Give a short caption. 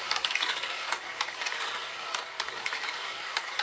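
Battery-powered children's slide-track and fishing-pond toy running: a steady plastic clatter and rattle of small figures clicking along the track, over the motor turning the fish pond.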